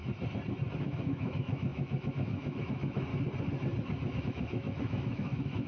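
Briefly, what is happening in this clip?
Local passenger train running between stations, heard from inside the coach: a loud, steady rumble of the train under way.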